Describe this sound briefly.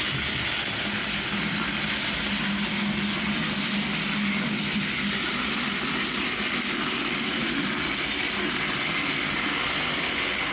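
Battery-powered Plarail TS-23 Ashima toy train's motor whirring and its wheels rattling along plastic track as it runs laps of an oval.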